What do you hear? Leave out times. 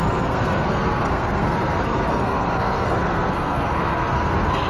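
On-board sound from a Tamiya Toyota Land Cruiser 40 RC car rolling over pavement: a steady rumble of its electric drivetrain and tyres, with a faint steady whine, mixed with city traffic noise.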